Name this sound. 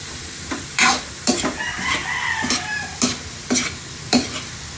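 wok stirring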